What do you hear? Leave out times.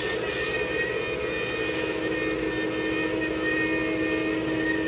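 Spindle of a STYLECNC STM1325D-4A 4-axis CNC wood router running with a steady whine while carving a block of wood, the head swinging from upright to horizontal as it cuts.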